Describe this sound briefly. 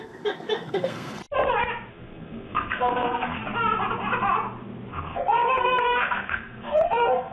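A baby laughing hard, in repeated belly laughs and giggles.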